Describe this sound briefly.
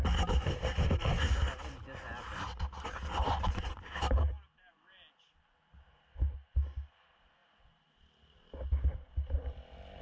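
Irregular low rumbling buffets on the camera microphone, with muffled voices.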